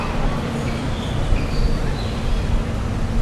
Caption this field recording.
Descripción, Sonido tónico: Balcón bloque 12, Señal sonora: Grabado por Santiago Londoño Y Felipe San Martín